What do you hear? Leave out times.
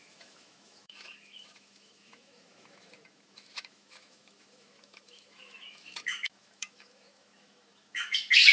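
Small metal parts clicking, tapping and scraping as a supercharger housing is assembled by hand.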